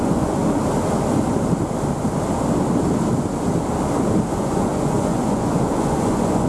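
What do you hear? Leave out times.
Steady rushing of wind on the microphone over the wash of sea water, with a low rumble underneath and no breaks or distinct events.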